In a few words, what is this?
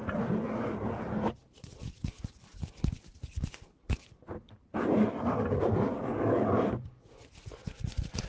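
microphone rubbing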